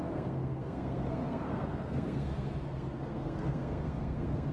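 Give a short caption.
Steady low hum and rumble of a car ferry's engines, heard on the vehicle deck.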